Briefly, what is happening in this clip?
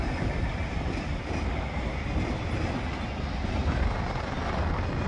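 Mixed freight cars of a Union Pacific manifest freight train rolling past: a loud, steady rumble of steel wheels on rail with frequent clicks throughout.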